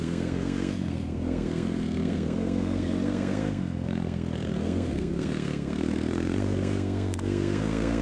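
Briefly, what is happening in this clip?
Small single-cylinder four-stroke trail motorcycle engine running under load on a rough uphill dirt track, the revs rising and falling with the throttle, with rattling and scraping from the bike over rocks.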